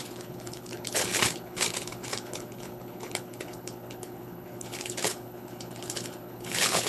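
Plastic packaging crinkling in short, scattered rustles as it is handled, growing louder and denser near the end, over a faint steady hum.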